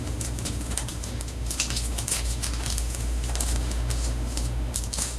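Plastic candy-bar wrapper crinkling in the hands as it is pulled open, a run of quick, sharp crackles that stops about four and a half seconds in.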